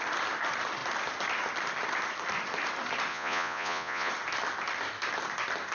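Audience applauding: many people clapping at once, a dense, even patter of claps.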